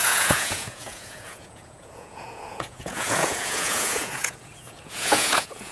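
Rustling of the leafy mandevilla vine as its stems are handled and pulled toward the obelisk, in three short bursts, the middle one the longest.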